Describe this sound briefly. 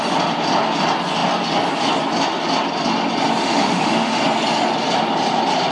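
Vibrating feeder driven by twin vibration motors, running steadily with its steel trough empty: a loud, even mechanical hum.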